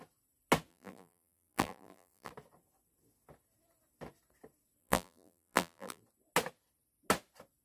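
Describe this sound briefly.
Machete chopping at a bamboo pole.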